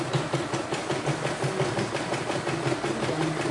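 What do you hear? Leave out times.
CNY E960 portable embroidery machine stitching an embroidery design, its needle running at a steady, rapid, even rate.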